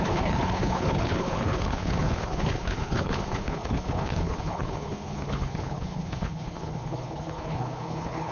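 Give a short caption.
Mazda MX-5 Cup race car's 2.0-litre four-cylinder engine heard from inside the cockpit at race pace on a wet track. The engine pulls hard with its pitch climbing steadily and holds near the top.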